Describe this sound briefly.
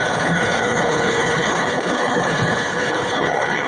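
Steady engine noise of a smoke-trailing aircraft passing overhead, a continuous hiss-like drone with a few faint tones and pitch glides over it.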